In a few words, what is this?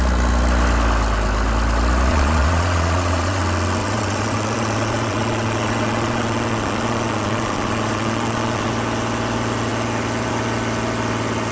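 tractor engine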